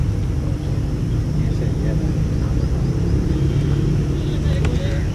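Outdoor ambience at cricket practice nets: a steady low rumble with faint distant voices, and a single sharp knock about five seconds in.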